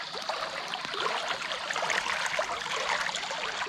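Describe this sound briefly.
Shallow creek water trickling and gurgling over a sandy, weedy bed.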